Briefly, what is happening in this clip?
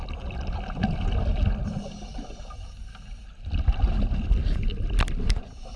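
Underwater sound through a submerged camera: a low, muffled wash of moving water and bubbles that swells and fades.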